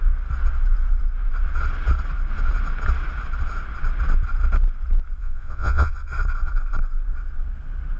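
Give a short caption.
Wind buffeting the microphone of a helmet-mounted camera during a mountain-bike descent, with continuous tyre noise over dirt and gravel. Scattered knocks and rattles come from the bike hitting bumps.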